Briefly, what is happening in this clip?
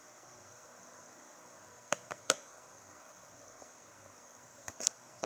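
Sharp clicks and knocks of a small plastic flask being handled and set down on a tile floor.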